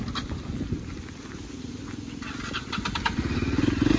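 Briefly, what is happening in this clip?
Yezdi Adventure motorcycle engine pulling over rough off-road ground, its revs rising and falling again and again with the throttle. A few sharp knocks and rattles come through.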